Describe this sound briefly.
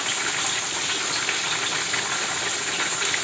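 Steady hissing noise that holds even throughout, with no clear rhythm or single strike.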